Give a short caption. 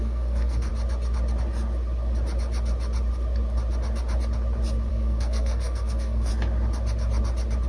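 Colored pencil scratching on paper in quick, repeated short strokes as leaves are colored in, faint over a low steady room hum.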